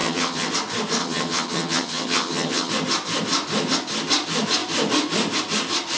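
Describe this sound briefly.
Japanese pull saw cutting through wood by hand in quick, even strokes.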